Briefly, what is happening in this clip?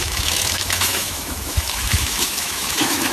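Water from a garden hose splashing and spattering over an elephant being bathed, with a few dull low thumps.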